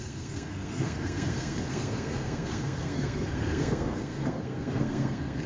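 Double-stack intermodal well cars rolling past on steel wheels, a steady low rumble of wheels on rail.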